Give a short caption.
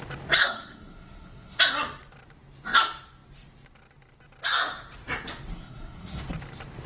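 Shiba Inu barking.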